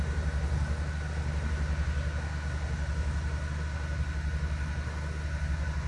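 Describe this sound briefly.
Steady low drone of a ro-ro car ferry's engines while the ship is under way at sea, with a faint higher hum.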